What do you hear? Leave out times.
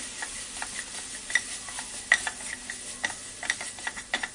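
A spoon stirring and scraping in a hot pan with a light sizzle, the scrapes coming as quick sharp ticks. Part of it is dry gram flour (besan) being stirred as it roasts in a small pan. The sound comes in a few short stretches, each fading out.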